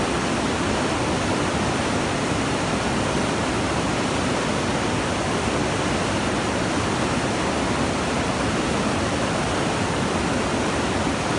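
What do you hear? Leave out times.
A mountain stream in flash flood, muddy water rushing over rocks in full spate.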